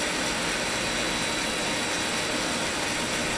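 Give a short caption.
Steady, even hiss of a recording's noise floor.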